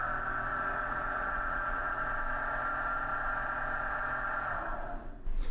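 Electric blower motor and fan of a 1949 Rover P3 heater-demister unit, run directly off a battery: a steady whine with a low hum beneath that cuts off about five seconds in. It is a bench test of the rebuilt motor, now running in new bearings set in turned aluminium inserts, and it works well.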